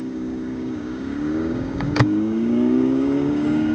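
Kawasaki ZX-10R's inline-four engine accelerating, its pitch rising steadily, with a single sharp click about two seconds in.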